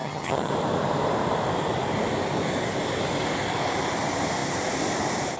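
Waterfall rushing down moss-covered rock cascades: a steady hiss of falling water that jumps louder a little under half a second in and drops back near the end.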